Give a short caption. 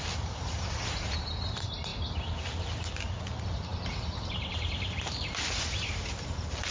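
Hatchet chopping into branches: about half a dozen sharp, unevenly spaced chops.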